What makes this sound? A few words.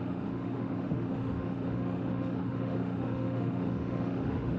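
motorcycle engine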